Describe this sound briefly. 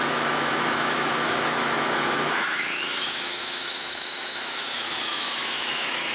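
Yamaha EF2800i inverter generator's overhead-valve engine running steadily under light load.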